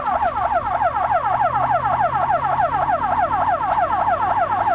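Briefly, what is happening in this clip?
Ambulance siren heard from inside the ambulance.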